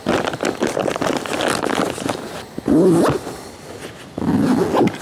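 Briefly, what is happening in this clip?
Backpack zipper being pulled open, in several short strokes with fabric rustling as the pack is handled.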